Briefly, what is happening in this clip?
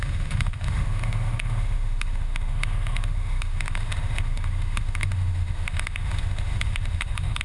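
Harley-Davidson V-twin motorcycle engine running steadily at road speed, low and constant, under wind rush and the hiss of tyres and spray on a rain-soaked road.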